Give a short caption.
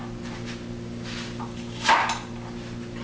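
A kitchen knife chopping a red onion into chunks on a plastic cutting board.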